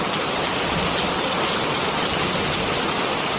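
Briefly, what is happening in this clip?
Steady rain falling: an even, unbroken hiss of many drops with no change in strength.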